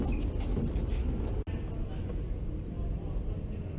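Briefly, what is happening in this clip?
Busy underground railway station and train.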